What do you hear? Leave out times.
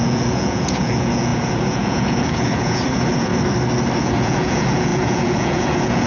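Approaching electric train heard from the platform.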